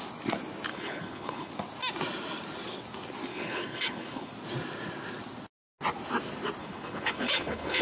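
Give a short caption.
Squeaker inside a plush dog toy squeezed by a Labrador's jaws.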